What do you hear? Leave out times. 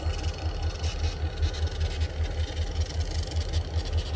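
Diesel-electric locomotive engine idling: a steady low throb with an even, fast pulse.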